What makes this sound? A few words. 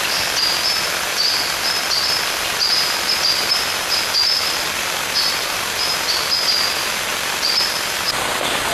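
animal chirp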